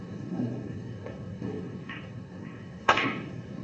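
A snooker shot being played: one sharp knock of the balls about three seconds in, ringing briefly, and a smaller click just before the end, in an otherwise quiet hall.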